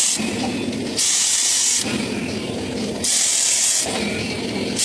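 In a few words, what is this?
power ratchet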